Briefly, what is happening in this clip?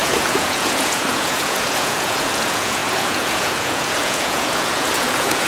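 Steady rush of a river's flowing current over riffles.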